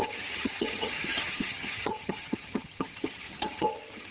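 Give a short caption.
Sliced onions sizzling in hot ghee in a large aluminium pot, stirred with a metal spoon that knocks and scrapes against the pot, some strikes ringing briefly.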